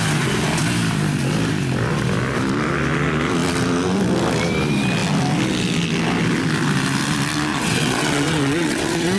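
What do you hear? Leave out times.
MX2-class motocross bikes racing, their engines revving up and down over and over as the riders open and close the throttle.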